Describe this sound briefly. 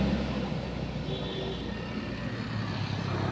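Vehicles passing on a road.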